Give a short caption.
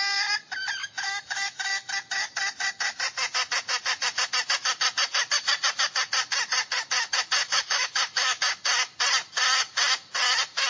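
A hen calling for a rooster: one drawn-out note.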